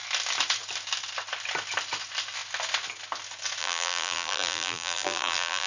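Boiled sambal ingredients being crushed by hand with a pestle in a mortar: irregular taps, crunches and scrapes, with a sharper knock about five and a half seconds in.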